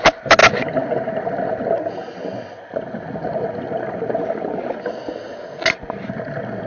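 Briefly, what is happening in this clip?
Underwater sound: a steady hum.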